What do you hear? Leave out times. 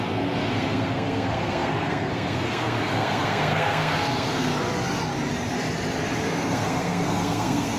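A pack of dirt-track race cars' V8 engines running hard around the oval, a loud, steady din that swells a little as cars pass close by.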